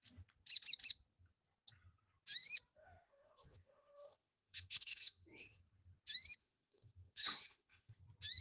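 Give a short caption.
Male olive-backed sunbird calling.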